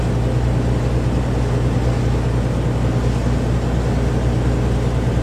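Fishing boat's engine running with a steady low drone under a constant rushing hiss.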